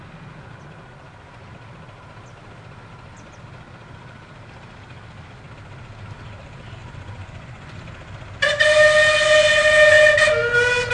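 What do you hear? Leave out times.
A 15-inch-gauge miniature steam locomotive approaching.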